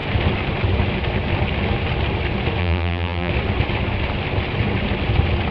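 Partly frozen waterfall: a steady rush of falling water over a low rumble.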